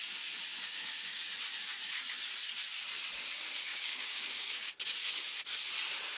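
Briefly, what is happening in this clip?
Hand sanding of a worktop's edge with an abrasive sheet.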